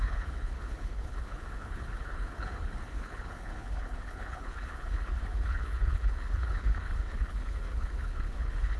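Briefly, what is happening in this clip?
Wind rumbling on the microphone of a skier's body-worn camera during a downhill run, over the steady hiss and scrape of skis sliding on packed, tracked snow.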